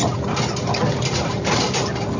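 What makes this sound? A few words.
piglet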